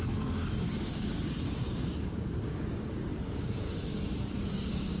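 Steady low rumble of road traffic and running engines. A faint high tone rises and falls briefly near the middle.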